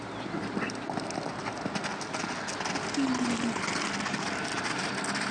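Connemara mare's hooves striking a gravel arena at the canter, over a jump and close past, the beats louder as she nears and fading as she moves away. A short low voice-like sound comes about halfway through.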